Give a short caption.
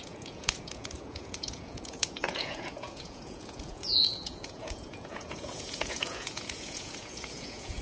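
Chopped onion frying in hot oil in a grill pan over a campfire.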